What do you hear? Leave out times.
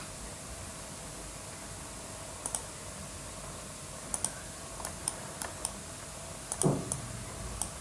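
Computer mouse clicks, soft and irregular, a dozen or so spread across the stretch, as wires are placed point by point in a schematic editor.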